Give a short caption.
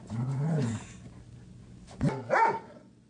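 Large black dog growling and barking in rough play: a run of short growls.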